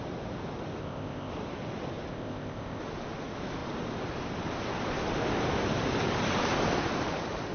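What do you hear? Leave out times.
Ocean surf.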